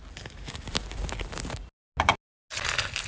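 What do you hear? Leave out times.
A run of close-up food-preparation sounds in quick cuts: mandarin peel being torn away from the fruit.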